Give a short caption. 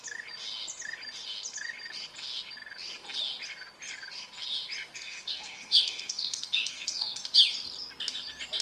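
Common starling singing.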